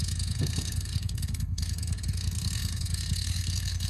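Side-by-side UTV's engine idling steadily, a low pulsing rumble with a hiss above it.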